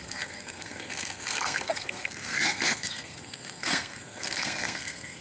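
Soft, irregular trickles and splashes of water as a plastic bag of fish fry is emptied into a pond.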